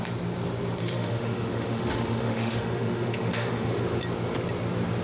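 Steady machine hum of an Oxford Plasmalab 800 Plus PECVD system running a pulsed-plasma deposition step, a low drone of several steady tones under an even hiss. Scattered light clicks run through it.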